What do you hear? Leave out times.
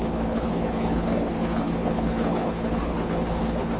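Steady electrical hum made of several low tones, with a faint even hiss under it: the room tone of the recording.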